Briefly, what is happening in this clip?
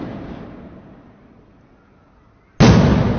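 Aerial fireworks shells bursting.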